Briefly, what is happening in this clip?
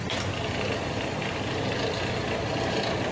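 Brass On2 model 2-6-2 steam locomotive running slowly on curved track: a steady hum from its motor and gearing, with the rumble of its wheels on the rails.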